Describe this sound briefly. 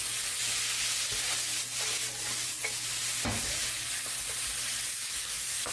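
Sliced mushrooms and green onion sizzling in a hot nonstick wok, stirred and tossed with a wooden spatula. A steady sizzle runs under frequent, irregular scrapes and knocks of the spatula against the pan.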